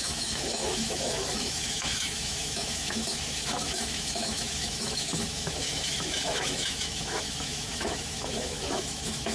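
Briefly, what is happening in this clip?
Chopped onion sizzling in vegan butter in a nonstick frying pan, stirred with a wooden spoon that scrapes and taps irregularly against the pan.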